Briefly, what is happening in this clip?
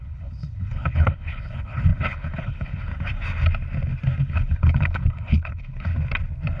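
Wind rushing and buffeting over an action camera's microphone on a tandem paraglider in flight, with a person's voice heard over it at times.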